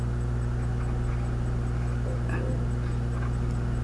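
Steady low hum, with a few faint scratches of a pen drawing on paper.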